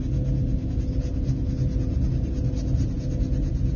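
Colored pencil shading on a coloring-book page: the soft, rapid scratch of short back-and-forth strokes of pencil lead on paper.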